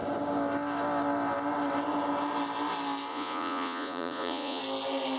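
Offshore racing powerboat passing at speed, its engines a loud, steady drone that slowly drops in pitch near the end.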